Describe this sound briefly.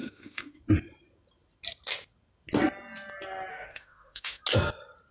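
Mouth sounds of eating raw young jengkol: a string of sharp, irregular cracks and clicks as the firm beans are bitten, peeled and chewed.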